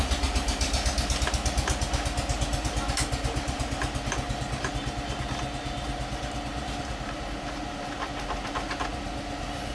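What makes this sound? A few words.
motor hum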